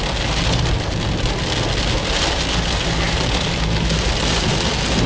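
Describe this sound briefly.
Heavy rain falling steadily on a car's roof and windshield, heard from inside the cabin, over a constant low rumble of the car moving on the wet road.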